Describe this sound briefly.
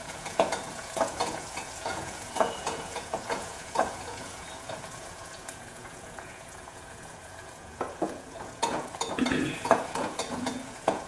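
Onions, green chillies and curry leaves sizzling in hot oil in a metal pot.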